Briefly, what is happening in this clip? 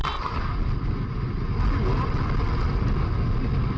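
Onboard motorcycle riding sound.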